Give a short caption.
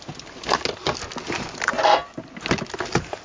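Irregular clicks, knocks and rustling of objects being handled and moved about, with no steady sound.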